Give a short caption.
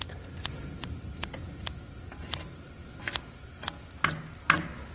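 Metal cooking utensils clicking and scraping against a black griddle pan as pork belly and kimchi are stirred and chopped.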